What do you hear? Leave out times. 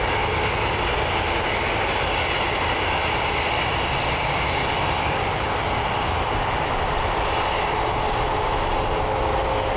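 Boeing 737-800's CFM56-7B turbofan engines running at low taxi power as the jet rolls past close by: a steady engine rush with faint whining tones over it.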